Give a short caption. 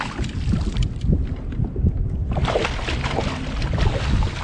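Water sloshing and splashing against a fishing kayak, with wind buffeting the microphone.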